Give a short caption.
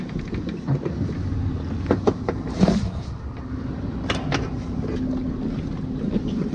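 Steady low engine hum with a few sharp metallic clicks and knocks from a boat trailer's hand winch and fittings as the boat is freed from the trailer.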